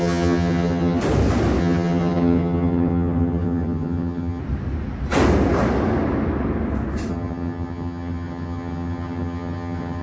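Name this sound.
rifle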